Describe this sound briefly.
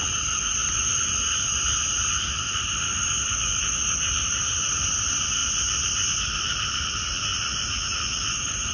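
A dense, steady chorus of calling insects that fills several pitch bands at once, with no breaks.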